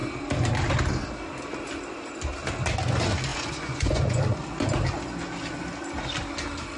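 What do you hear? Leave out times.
A dog barking at a robot vacuum.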